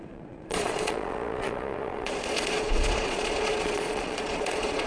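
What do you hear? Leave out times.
A dozen or so light metal knocks and clicks as a steel frame with wheel rims is handled.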